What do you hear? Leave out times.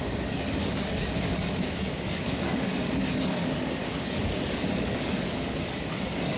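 Freight train of empty container flat wagons running past, a steady rumble with wheels clicking and clattering over the rail joints.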